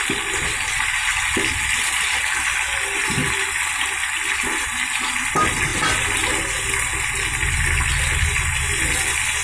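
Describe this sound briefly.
Chicken pieces and tofu deep-frying in hot oil in a wok: a steady sizzling hiss, with a few sharp clicks now and then.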